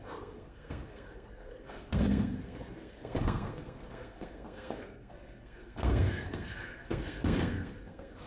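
Gloved punches landing during boxing sparring: about five heavy thuds at uneven intervals, the loudest about five and a half seconds in.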